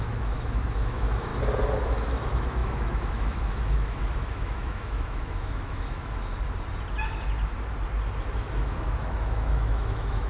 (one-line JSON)
{"title": "all the mornings of the ... - mar 7 2013 thu", "date": "2013-03-07 08:08:00", "latitude": "46.56", "longitude": "15.65", "altitude": "285", "timezone": "Europe/Ljubljana"}